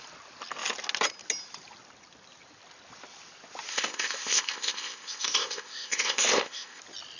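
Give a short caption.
Fishing kayak on a choppy sea.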